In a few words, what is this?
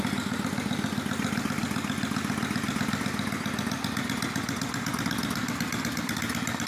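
motorcycle engine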